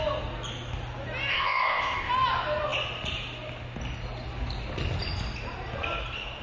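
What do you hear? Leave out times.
A basketball being dribbled on a hardwood gym floor.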